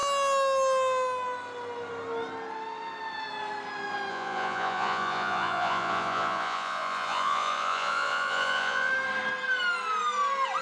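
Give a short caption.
Several fire-truck sirens sounding together as the trucks pass. Sirens wind up to pitch and slowly fall away.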